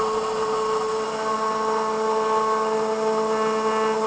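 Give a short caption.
Desktop CNC router's spindle running at full speed, a steady high whine, as the bit engraves a shallow cut about five thousandths of an inch deep into a box mod's cover. Shorter tones come and go over it as the stepper motors move the bit.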